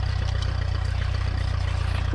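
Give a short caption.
1953 Ferguson TED20's 2.1-litre four-cylinder petrol/TVO engine running steadily as the tractor pulls a two-furrow mounted plough through the soil.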